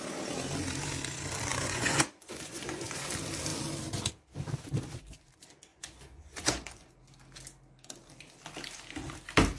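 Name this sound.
cardboard box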